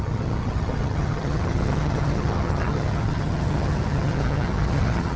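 Ocean surf breaking and washing over a rock ledge. It is a steady rushing wash that builds over the first second or so.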